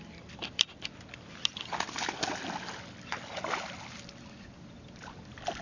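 A hooked bass thrashing and splashing at the water's surface in irregular bursts. About half a second in there is a sharp click, the loudest sound, and another about one and a half seconds in.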